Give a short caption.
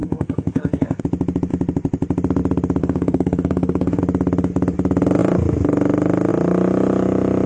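Suzuki GSX-R150's single-cylinder engine through an aftermarket racing exhaust. It idles with distinct, loud exhaust pulses.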